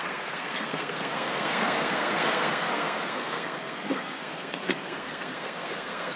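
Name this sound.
sea waves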